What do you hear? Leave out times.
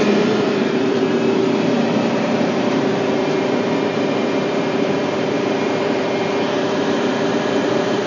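Steady hum of a powered-up Topper TNL-100A CNC turning center, with a few steady tones over an even noise of the kind made by cooling fans and a pump.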